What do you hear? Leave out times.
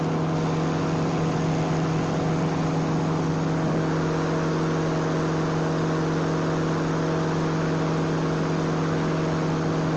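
Powered parachute's engine and propeller running at a steady, unchanging cruise pitch, heard loud from on board, with rushing wind noise over it.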